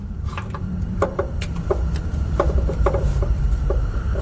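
Light metallic clicks and knocks at an irregular pace from a hand socket wrench on a long extension, turning an oil pan bolt loose on a BMW F10's oil pan, over a steady low hum.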